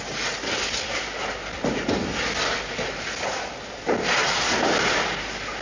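Scraping and shuffling of a caver crawling on his stomach over a gritty rock floor in a low bedding plane, in irregular rough bursts, the loudest about one and a half seconds in and again just past the middle.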